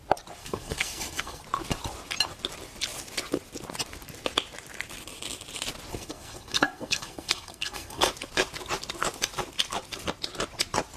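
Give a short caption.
Close-miked mukbang eating of marrow bones: chewing and biting with many small wet clicks and smacks, plastic gloves crinkling, and a thin metal pick working marrow out of a bone.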